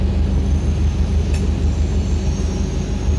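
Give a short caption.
Diesel train engine running steadily, a loud, deep, pulsing drone.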